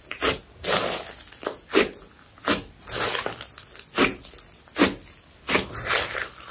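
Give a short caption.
Hands kneading and squeezing glossy foam-bead slime.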